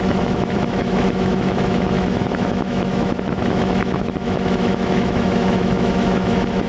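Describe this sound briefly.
DJI Phantom 2 quadcopter's motors and propellers buzzing steadily, heard from the camera carried on the drone.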